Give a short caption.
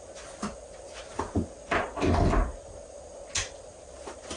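Scattered plastic clicks and knocks as a Shark NZ850UKT upright vacuum cleaner is handled.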